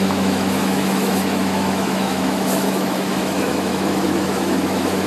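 Engine of a Singapore River bumboat running steadily under way, a constant low hum with the rush of water and air over it.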